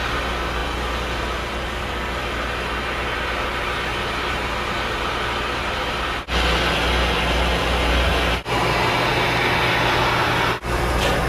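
A hand-held propane torch burning with a steady hiss as it heats a quarter-inch A36 steel plate along the bend line so the plate can be bent. The hiss cuts out for an instant three times, and a few light clicks come near the end.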